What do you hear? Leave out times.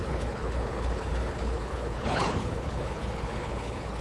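Old 48 class diesel locomotives, each with an Alco six-cylinder 251 engine, rolling slowly past running light engine: a steady low diesel rumble.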